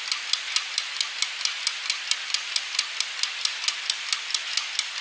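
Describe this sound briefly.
Wind-up mechanical kitchen timer's clockwork ticking as it counts down: a faint, fast, perfectly even run of ticks.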